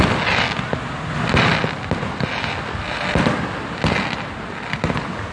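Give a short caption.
Aerial fireworks shells bursting overhead.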